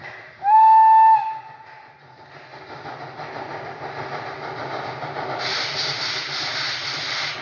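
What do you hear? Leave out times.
Narrow-gauge steam locomotive giving a short, loud whistle.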